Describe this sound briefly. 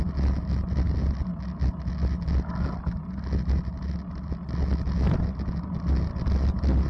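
Low, steady rumble of a vehicle in motion heard from inside, with some wind buffeting on the microphone.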